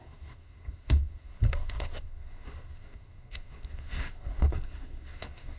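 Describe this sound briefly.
Sporadic clicks, taps and light rustling of cards and packaging being handled on a table.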